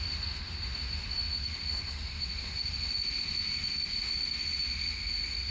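Wind rumbling on the microphone, with a steady high-pitched whine.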